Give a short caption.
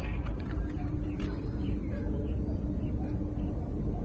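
Outdoor ambience.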